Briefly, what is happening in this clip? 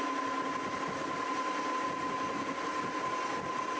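Quick Wood RO1100 brush sander running steadily with its conveyor feed belt moving: an even machine noise with a constant high-pitched whine.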